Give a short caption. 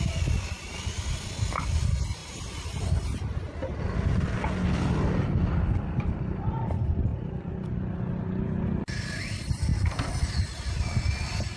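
A few sharp knocks of concrete pavers being set down on sand, over a steady outdoor rumble and hiss.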